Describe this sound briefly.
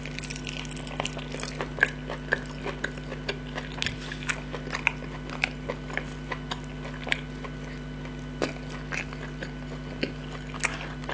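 Close-miked eating: chewing and crunching food, with many short sharp mouth clicks and smacks all through, over a steady low hum.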